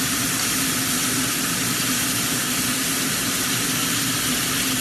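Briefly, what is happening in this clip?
Kitchen range hood fan running with a steady hum, over the hiss of mackerel frying in oil in a covered wok on a gas burner.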